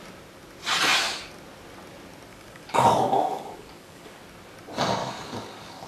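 A person's breath sounds: three short, loud, breathy bursts about two seconds apart, the second with a brief low, voiced edge.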